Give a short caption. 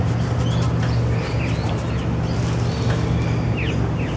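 Birds chirping now and then in the background.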